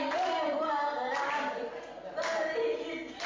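Singing with hands clapping in time, about one clap a second.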